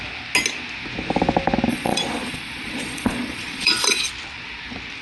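Metal fork clinking and scraping against a ceramic dinner plate: a few sharp clinks, the loudest about three and a half seconds in.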